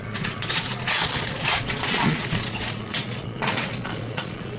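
Gloved hands sliding and flicking through a stack of trading cards: a run of dry scrapes and clicks, busiest in the middle, over a steady low hum.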